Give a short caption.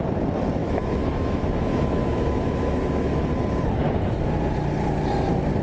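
Go-kart engine running hard, heard from onboard the kart: its pitch climbs slowly as it accelerates and drops back as it slows for corners, a few times over.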